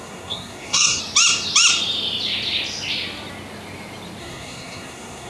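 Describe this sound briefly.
Great grey owl fledglings giving begging calls: several bouts of high, wavering calls, with a few sharp clicks in between. A stretch of steady rushing noise comes between the first two bouts.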